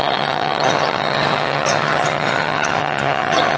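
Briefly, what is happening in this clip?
Steady din of a large sports hall full of volleyball courts: many voices and shouts, with balls being hit and bouncing and thin high squeaks of shoes on the court.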